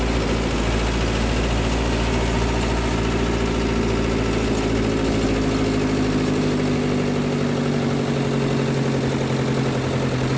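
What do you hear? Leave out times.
A 4x4 vehicle's engine running while driving, heard from onboard.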